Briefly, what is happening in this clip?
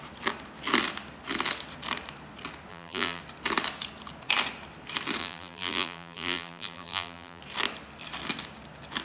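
A person chewing crispy pork back-fat chicharon (deep-fried pork skin crackling).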